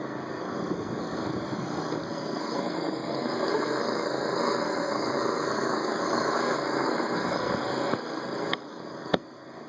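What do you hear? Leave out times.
A small engine or motor running steadily.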